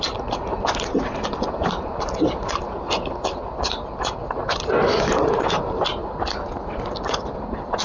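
A person chewing curry and rice close to the microphone: rapid wet mouth smacks and clicks, several a second, with one louder, noisy crunch about halfway through.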